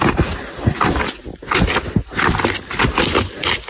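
Ski pole and skis crunching and scraping in deep powder snow: a series of short, irregular crunches as the snow is probed over a buried trap.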